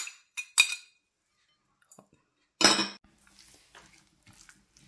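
A metal spoon clinking and scraping against a glass dish: three sharp ringing clinks in the first second. About three seconds in comes a single louder clunk, then faint handling noise.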